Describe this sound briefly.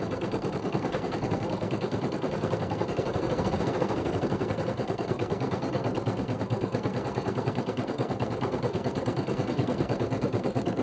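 Embroidery machine stitching at speed: the needle bar punching thread through fabric in a rapid, even clatter that runs on without a break.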